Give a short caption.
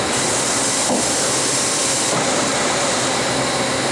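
Mazak horizontal machining center running with coolant spraying inside its enclosure.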